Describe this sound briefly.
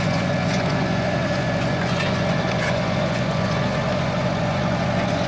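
Compact tractor engine running steadily as it pulls a rear-mounted pair of disc hillers through loose soil, with a held whine over the engine that rises slightly in pitch.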